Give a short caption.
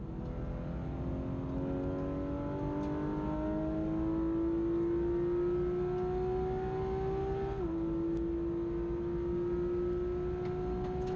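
Porsche 911 GT3 RS's 4.0-litre flat-six heard from inside the cabin on track, over heavy road and wind rumble.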